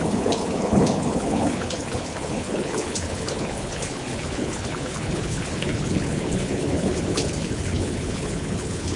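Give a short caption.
Thunderstorm: steady rain hissing throughout, with rolling thunder.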